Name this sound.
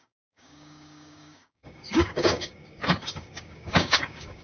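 food chopper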